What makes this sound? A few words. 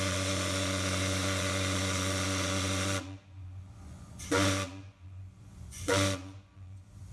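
steam whistle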